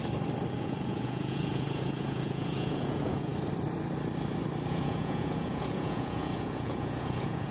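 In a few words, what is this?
motorcycle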